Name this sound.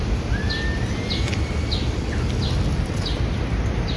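bird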